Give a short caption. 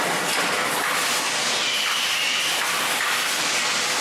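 A Makum four-lane shot glass filling and sealing machine running.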